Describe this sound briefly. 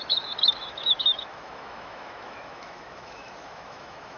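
Steady breeze through grass and leaves.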